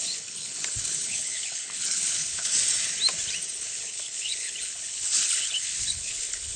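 Open grassland ambience: a steady high hiss with many short chirps from small birds or insects, and a few sharp clicks.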